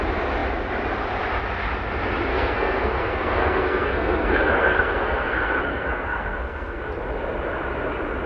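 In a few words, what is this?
jet airliner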